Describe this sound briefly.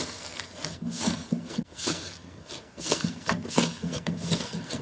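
Hands squishing and pressing thick, fluffy slime, giving a dense run of crackling and tearing sounds.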